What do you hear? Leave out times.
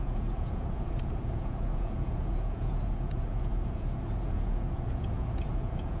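Steady road noise inside a car cruising at highway speed: tyre and engine rumble, heaviest in the low end, with a few faint clicks.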